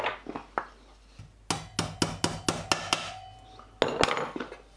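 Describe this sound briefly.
Cordless drill drilling holes through the copper sheet of a model locomotive boiler's firebox wrapper.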